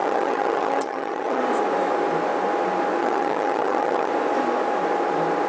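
Steady background hiss of a small room with a faint steady tone through it, and one small click about half a second in.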